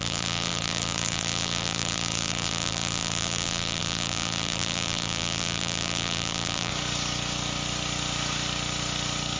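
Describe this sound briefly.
An engine idling steadily, starting abruptly and holding an even, unchanging note.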